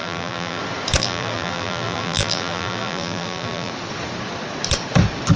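Several sharp computer mouse clicks, some in quick pairs, over a faint steady background hiss.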